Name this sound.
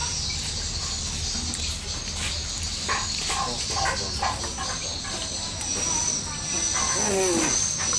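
insects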